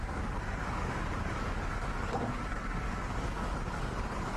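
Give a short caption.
Steady road noise of a car driving at highway speed, heard from inside the car.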